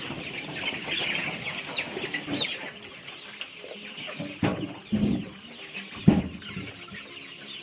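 A large flock of young Golden Misri chickens, about 38 days old, calling together in a dense chorus of high cheeps and clucks. A few louder, lower short sounds stand out a little past halfway.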